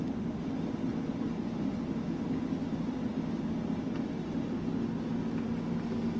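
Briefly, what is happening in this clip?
Steady machine hum, like a room air conditioner running, with a low drone that holds one pitch throughout. A few light metallic clicks of a screwdriver and small parts being handled on a cast-iron carburetor body sound over it now and then.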